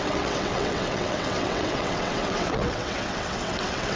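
An SUV door slammed shut once, a single loud thud about two thirds of the way through, over a steady hum of vehicles.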